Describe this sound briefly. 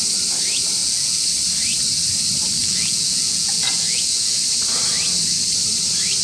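Steady, dense high-pitched insect chorus in summer woodland.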